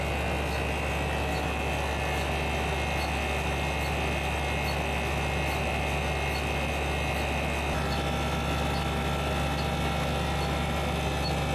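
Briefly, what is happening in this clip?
CTI-Cryogenics 9600 helium compressor running: a steady mechanical hum with several held tones.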